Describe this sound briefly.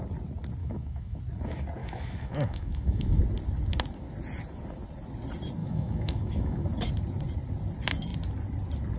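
Handling sounds at a small folding wood-burning camp stove: scattered clicks and crackles of sticks and light metal clinks from the steel cup and a metal tool, over a steady low rumble.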